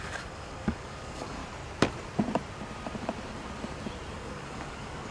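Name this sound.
riddle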